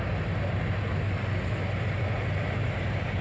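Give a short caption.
Grain train's covered hopper cars rolling past across a girder bridge: a steady, loud rumble of steel wheels on rail.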